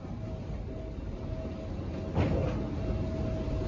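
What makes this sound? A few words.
airport ambience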